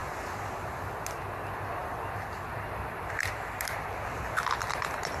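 A raw egg being cracked by hand over a frying pan: a few sharp clicks and crackles of the shell breaking, the loudest about three seconds in and a quick run of small cracks about a second later. Behind them is a faint steady sizzle of bacon frying in the pan.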